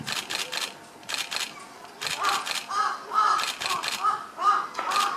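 A crow cawing in a quick run of about nine caws, two to three a second, starting about two seconds in.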